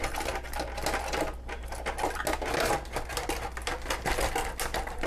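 Plastic body shell of a Traxxas Rustler 4x4 VXL RC truck clicking and rattling rapidly against the chassis as it is tugged and worked by hand. The body is stuck and won't come off easily.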